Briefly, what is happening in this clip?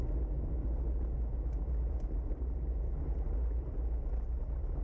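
Wind rushing over the microphone of a camera on a moving bicycle, a loud, steady, low rumble with the tyres' road noise beneath it.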